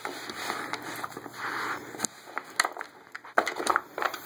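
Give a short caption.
A dog pawing and nosing at a wooden treat-puzzle board: irregular clicks, knocks and scrapes of wooden pieces being pushed and tapped.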